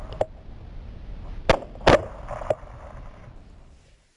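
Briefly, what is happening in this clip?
Rifle shots fired at hogs through a thermal scope.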